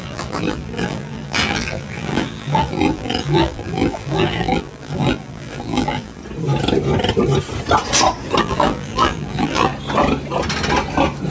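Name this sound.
pig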